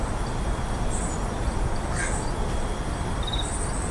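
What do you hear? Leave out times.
Outdoor ambience: a steady low rumble.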